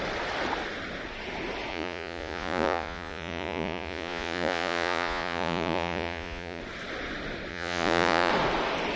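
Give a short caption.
Sea waves breaking and washing onto the shore.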